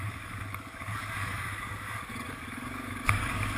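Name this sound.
motorcycle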